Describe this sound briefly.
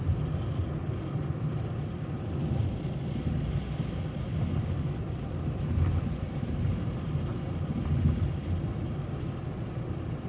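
A car driving at highway speed, heard from the moving vehicle: steady low engine and tyre rumble on asphalt.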